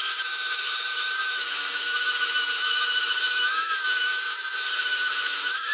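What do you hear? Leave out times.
Workshop power tools running in turn. First a belt grinder hums steadily as the steel knife blade is ground.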